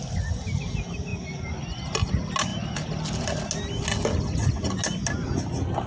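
Cooking gear being handled: a scattering of sharp clicks and knocks from utensils and a cooking pot, loudest about two and a half and five seconds in.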